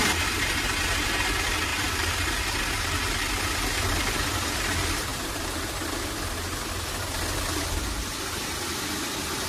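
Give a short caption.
Boom-mounted drill rig driving a hollow soil-nail bar into a slope, heard as a steady loud hiss.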